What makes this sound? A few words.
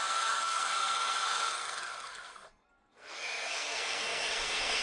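circular saw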